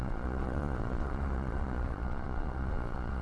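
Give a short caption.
Steady rush of wind on the microphone and road noise from a TVS Ntorq 125 scooter cruising at about 60 km/h, heaviest in the low rumble.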